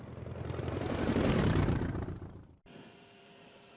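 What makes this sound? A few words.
jet aircraft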